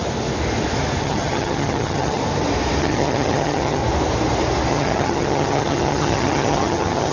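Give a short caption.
Alstom Frota E metro train pulling out and running along the track.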